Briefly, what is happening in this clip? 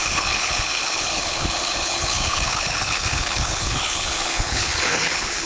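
Electric chainsaw running continuously and cutting through the branches and trunk of a dry tree. The motor whine dips and recovers in pitch several times.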